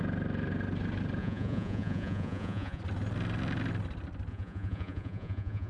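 ATV engine running under load while towing a trailer. About four seconds in the revs drop and it settles to a lower, pulsing run.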